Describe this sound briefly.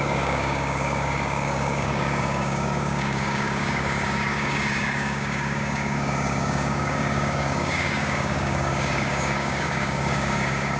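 Diesel engine of a Lamtrac LTR6125 tracked forestry mulcher running steadily at working speed, with its Denis Cimaf 180D mulcher head driven through brush.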